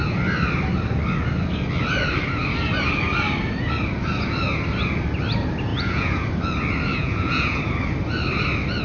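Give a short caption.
A crowd of crows cawing over and over, their calls overlapping continuously, over a steady low city rumble.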